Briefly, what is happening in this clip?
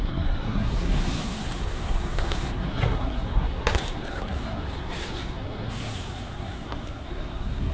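City street background noise: a steady traffic rumble.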